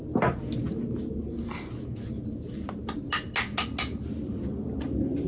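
A utensil knocking and clinking against a saucepan as a sauce is stirred: one sharp knock about half a second in, then a quick run of four clinks around the middle.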